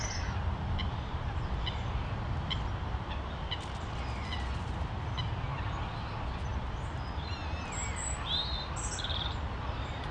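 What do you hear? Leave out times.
Small birds chirping and whistling on and off, with short bursts of calls that come in several bunches, over a steady low rumble.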